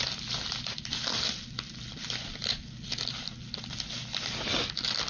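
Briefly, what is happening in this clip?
Plastic bubble mailer and plastic bags crinkling and tearing as they are opened by hand, in bursts.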